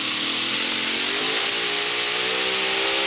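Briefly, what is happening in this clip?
Blown, multi-cylinder pulling engine at full throttle hauling a weight-transfer sled, its pitch climbing as it gathers speed.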